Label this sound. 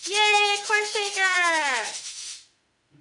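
shaker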